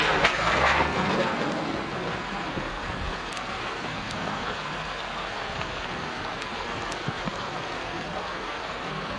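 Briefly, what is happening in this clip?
Small mountain brook babbling over rocks.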